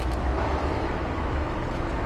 Berlin: Vermessungspunkt Maybachufer / Bürknerstraße - Klangvermessung Kreuzkölln ::: 28.01.2011 ::: 17:01